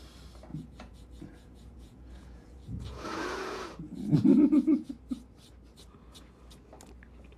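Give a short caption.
A person's breathing with small rubbing and clicking sounds.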